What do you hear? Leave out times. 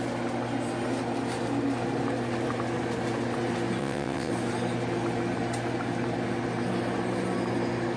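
Steady mechanical hum, like a kitchen fan or appliance running.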